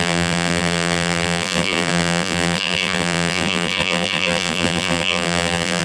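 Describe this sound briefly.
Kitchen knife slicing garlic cloves on a plastic cutting board.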